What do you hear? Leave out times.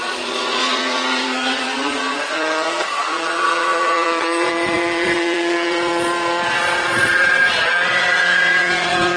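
15 cc O.S. engine of a 2 m radio-controlled biplane running in flight.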